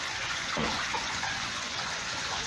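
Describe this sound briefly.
Steady rush of running water.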